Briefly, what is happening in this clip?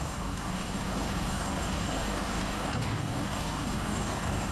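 Mack E7 12-litre inline-six diesel of a dump truck running.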